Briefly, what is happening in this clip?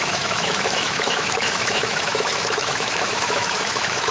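Steady trickle of water running in a narrow ditch between rice fields, with a faint high thin tone above it.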